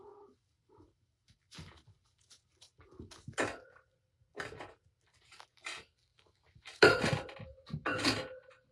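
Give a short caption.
A mother cat and her kittens playing on a sisal cat tree: scattered scratches, knocks and scuffles.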